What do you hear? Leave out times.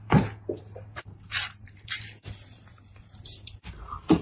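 Gloved hands pulling and stretching a large sheet of braised meat, giving sticky, wet squelches and crackles with sharp clicks at irregular moments, with denser squishy stretches at a few points.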